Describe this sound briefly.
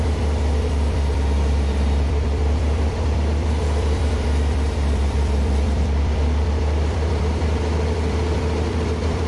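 Large band sawmill running steadily with a loud, even low hum.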